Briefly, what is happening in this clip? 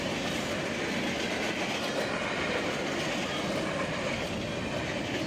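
Freight train cars rolling past: a steady rumble of steel wheels on rail with a repeated clickety-clack.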